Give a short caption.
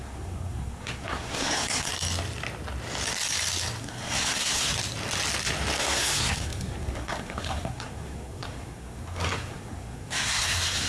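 Plastic snack packet crinkling as it is opened and shaken, and light puffed crackers pouring and rattling into a glass bowl in several short bursts.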